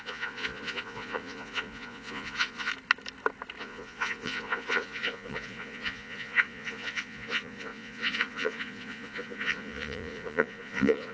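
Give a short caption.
Underwater sound picked up by a camera below the surface: many scattered clicks and crackles over a steady watery hiss.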